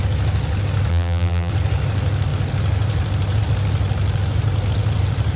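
Demolition derby truck engines running steadily, a loud, even low rumble with no revving or hits.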